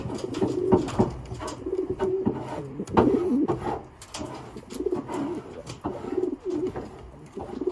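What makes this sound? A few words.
pigeon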